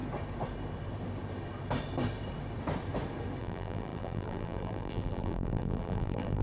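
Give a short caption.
Moving Double Decker Express passenger train heard from its open door: steady running noise of the coaches.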